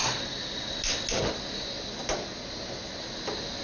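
A metal frying pan being handled on a gas range's grates: a handful of separate sharp metallic clicks and knocks, two close together about a second in, over a faint steady hiss.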